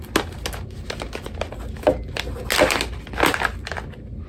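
Plastic pouch of tea being handled and opened, crinkling in a string of short crackles, loudest twice a little past halfway.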